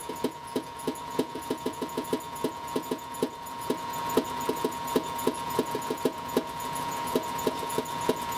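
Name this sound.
furnace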